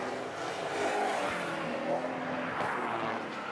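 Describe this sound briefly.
BMW engine driven hard past the trackside, its note rising and falling in pitch as the car comes through, over tyre and wind noise.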